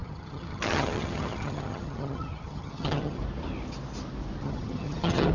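Southern elephant seal bull shoving against a car, its body thudding into the car's panels three times: a sharp knock about half a second in, then two heavier, deeper hits, one around two and a half seconds in and one near the end. The bull is fighting the car as it would a rival male.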